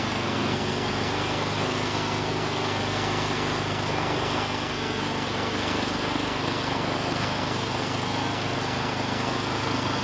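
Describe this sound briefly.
Small single-cylinder engine of a brand-new Ariens Deluxe 28-inch two-stage snowblower running steadily on its first start.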